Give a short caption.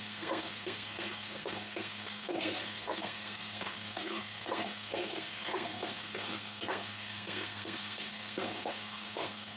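Ginger, garlic and onions sizzling in hot oil in a metal pot, with a metal spoon stirring them and clinking and scraping against the pot many times.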